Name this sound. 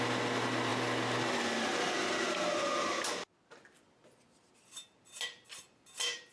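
milling machine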